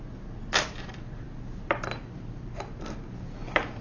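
Small metal parts from a mechanical calculator (levers, bushings, springs) clicking against each other and against a wooden tabletop as they are picked up and set down: a handful of separate clicks, the sharpest one under a second in.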